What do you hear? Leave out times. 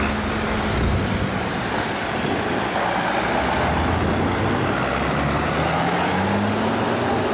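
Several tractor engines running as they drive past in a line.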